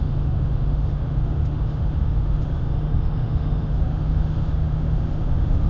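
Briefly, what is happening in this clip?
GAZ-A65R52 Next minibus on the move, heard from inside: a steady low engine hum and road rumble, with the engine note shifting slightly now and then.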